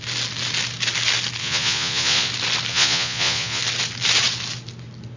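Plastic packaging bag crinkling and rustling in uneven bursts as a pillowcase is pulled out of it, dying down near the end, over a steady low hum.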